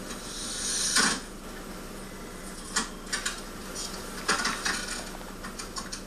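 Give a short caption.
Desk telephone being picked up and dialled, heard from a film through a TV's speakers.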